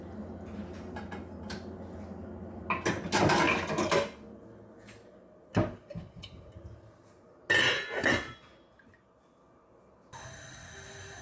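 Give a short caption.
Stainless steel cooking pot and its metal lid clattering and clanking as the lid is handled and fitted on, in four separate bursts of knocks.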